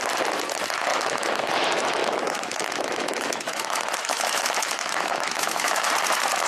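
Paintball markers firing in rapid, continuous volleys, a dense popping of many shots a second.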